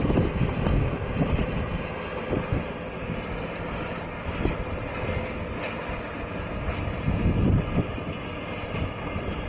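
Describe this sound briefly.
Morbark 5600 horizontal wood grinder running under load, a heavy diesel engine note under the noise of wood being ground, with irregular surges as material is fed.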